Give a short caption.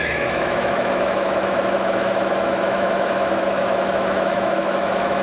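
Metal lathe running, its chuck spinning a metal bar against the cutting tool: a steady mechanical hum with several held tones.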